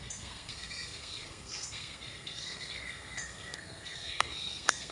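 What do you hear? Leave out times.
Many wild birds chirping and calling over one another.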